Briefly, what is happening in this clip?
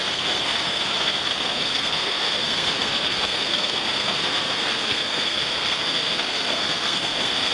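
Whitewater rapids rushing steadily around a boulder: a constant, even churning of fast river water.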